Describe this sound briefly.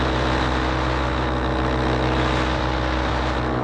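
Parajet Maverick paramotor in flight: its Vittorazi Atom 80 single-cylinder two-stroke engine and propeller running at a steady cruise throttle, loud and even.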